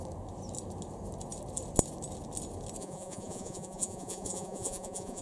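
Light metallic clicks and clinks of a bolt and washer being fitted and threaded by hand into a Honda B18C4 camshaft gear, with one sharper click about two seconds in.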